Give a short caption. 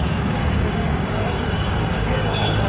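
Street ambience: steady traffic rumble with indistinct voices of people nearby.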